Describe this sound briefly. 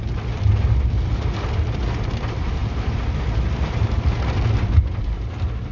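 Heavy rain falling on a car's roof and windshield, heard from inside the cabin, a dense steady patter of drops over the low rumble of the moving car.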